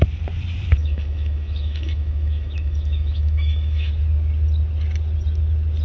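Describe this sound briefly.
A spade digging into dry, clumpy soil.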